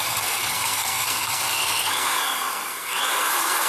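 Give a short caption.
Drill running at about 1000 RPM as a 1-inch DeWalt spade bit bores two short holes through a block of wood. The motor's whine wavers up and down as the bit bites.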